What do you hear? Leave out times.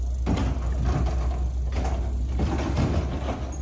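Mack MR garbage truck's diesel engine running loud.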